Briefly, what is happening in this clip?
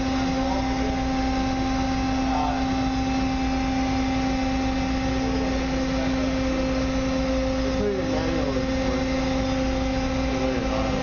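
Steady, unchanging machinery drone inside a warship's mission bay: a constant low hum with a low rumble beneath it.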